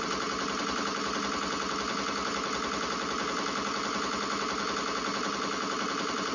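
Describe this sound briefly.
Ricoma MT-2002-8S multi-needle embroidery machine stitching a design into a terry-cloth towel, with a steady, rapid clatter of the needle mechanism that runs without a break.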